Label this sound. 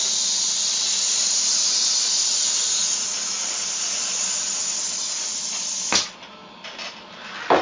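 robot gripper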